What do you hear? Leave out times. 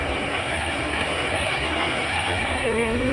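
New Holland 8060 combine harvester running under load while it cuts and threshes rice, a steady, loud mechanical din with a constant low rumble.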